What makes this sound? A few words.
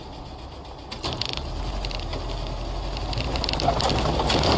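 car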